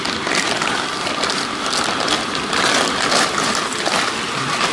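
Clear plastic packaging bags crinkling and rustling as plastic toy train cars are handled inside them, a run of irregular crackles.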